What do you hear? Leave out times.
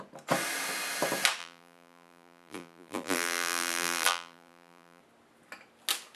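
Light clicks and taps of hands handling a laptop's plastic case and parts.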